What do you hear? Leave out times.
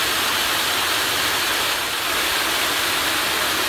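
Steady rush of a rocky creek's flowing water, an even hiss without a break.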